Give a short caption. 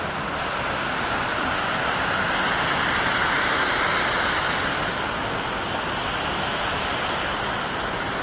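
Steady rush of a waterfall and fast stream pouring over rock ledges.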